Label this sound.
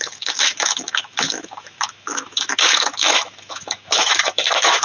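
foil wrapper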